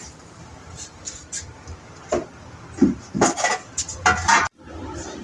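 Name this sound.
plate handling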